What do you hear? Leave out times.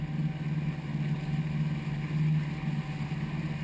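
Jet ski engine running steadily at speed, heard from on board.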